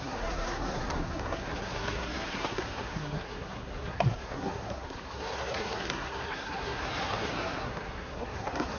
Keelung, Taiwan - Waves
Waves, Sony PCM D50